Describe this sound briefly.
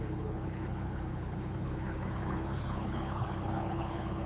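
Engine of an off-road vehicle running at a steady low speed with an even hum as a dog team pulls it along a muddy trail.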